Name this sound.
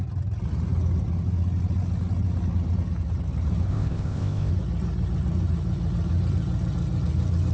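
pickup truck engine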